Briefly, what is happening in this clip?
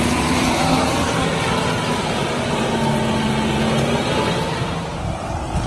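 Mahindra Bolero pickup's diesel engine revving up and down as the truck churns through deep mud, its tyres slopping in the ruts.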